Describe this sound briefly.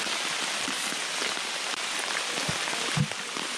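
Steady rain falling on a surface, with scattered louder drops.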